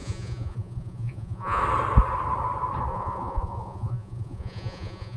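A woman breathing slowly and deeply: an in-breath at the start, then a long out-breath blown through pursed lips from about one and a half seconds in, then another in-breath near the end. A soft low bump comes about two seconds in.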